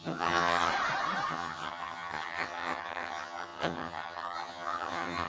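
Many people laughing together, a dense wash of overlapping laughter that starts with a sharp knock at the very beginning, with a single click about four seconds in.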